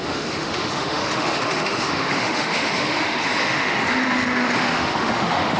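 A firehouse's overhead bay door rolling up with a continuous mechanical rumble that grows louder as it opens. A brief steady tone sounds about four seconds in, at the loudest moment.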